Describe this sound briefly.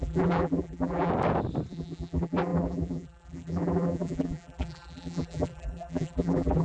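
Indistinct human voices in irregular bursts close to the microphone, with low wind or car rumble underneath.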